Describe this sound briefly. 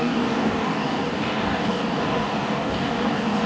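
Aston Martin DB11 on a test drive: steady engine and road noise.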